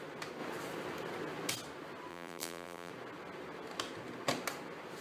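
Laptop battery pack being pressed into its bay on the underside of an HP Pavilion 15 laptop: five sharp plastic clicks as it is seated, the loudest about a second in. A steady hiss runs beneath.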